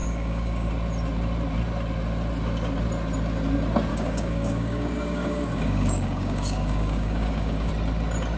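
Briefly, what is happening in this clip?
Diesel engine of heavy earthmoving machinery running steadily under load.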